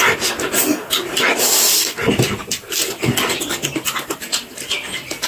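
Close-up wet eating sounds: chewing and lip-smacking with quick breaths, and fingers working through chicken curry, heard as a run of short smacks and clicks.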